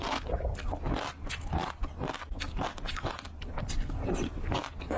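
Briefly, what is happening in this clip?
Close-miked crunching of passion fruit seeds being chewed.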